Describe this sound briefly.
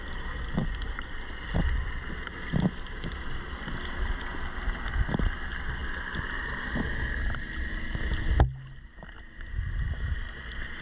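Underwater sound picked up by a GoPro in its housing while snorkelling over a reef: a continuous muffled rush and low surging rumble of water, with scattered faint clicks and a steady high hum.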